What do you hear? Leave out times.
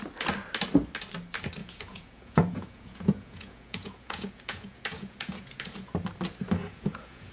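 Cat scratching and digging in paper-pulp pellet litter inside a hooded plastic litter box.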